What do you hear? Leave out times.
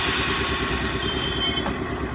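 JR West 105 series electric train standing at a platform, its equipment humming steadily with a fast, regular pulse.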